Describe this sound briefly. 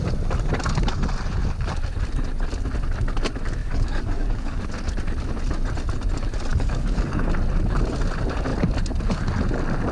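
Mountain bike riding down rocky singletrack: constant wind rush on the camera microphone, with a dense clatter of knocks and clicks as the bike rattles over the rocks.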